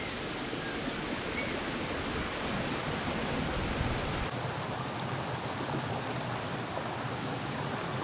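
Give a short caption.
Small birds chirping in quick bursts over a steady rush of flowing water.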